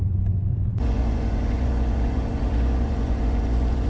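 Truck engine and road rumble heard inside the cab for about a second. Then a sudden change to a steady idling engine, a John Deere compact tractor's diesel, running evenly.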